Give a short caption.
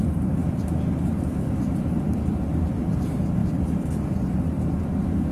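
Steady low rumble of an Airbus A350 heard from inside the passenger cabin as the jet taxis.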